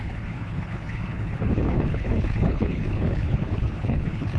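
Massey Ferguson tractor engine running steadily; after the first moment it is heard from afar under a rough, gusty wind rumble on the microphone.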